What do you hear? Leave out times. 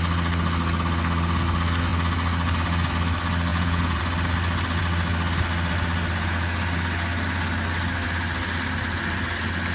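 Small engine of a student-built Shell eco-car running steadily at an even speed as the car drives, a constant low hum.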